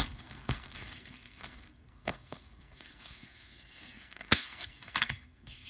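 Plastic shrink wrap being torn off a Blu-ray steelbook and crumpled, a run of crinkling with a few sharp snaps, the loudest about four and a half seconds in.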